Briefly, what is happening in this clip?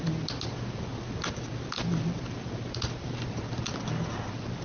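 Steel lock pick working the pin tumblers of an EVVA euro cylinder under light tension: irregular sharp metallic clicks as pins are lifted and drop back.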